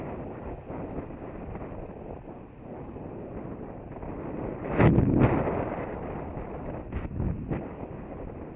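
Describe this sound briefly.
Wind rushing over the microphone of a camera on a moving bike, steady throughout.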